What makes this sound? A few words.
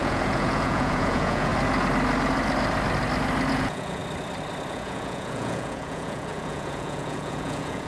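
truck engine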